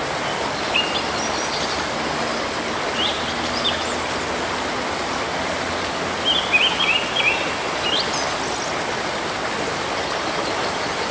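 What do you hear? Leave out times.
Forest ambience: a steady, even rush of background noise.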